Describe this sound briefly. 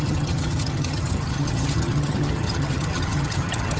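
Oil sizzling steadily in a cast-iron skillet as shrimp fritters fry, with a few short sharp knocks now and then.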